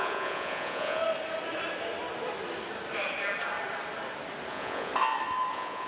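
Echoing background chatter of many voices in an indoor pool hall, with no single clear speaker. A steady tone comes in near the end.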